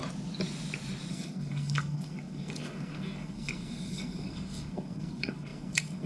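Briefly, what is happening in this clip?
A person chewing crunchy fast food close to the microphone.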